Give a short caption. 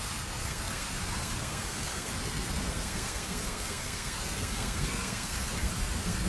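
Steady rain hissing.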